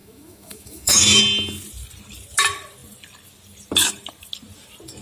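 Metal vessel clanking as it is handled: one loud clang with a short ringing tail about half a second in, then two lighter clinks.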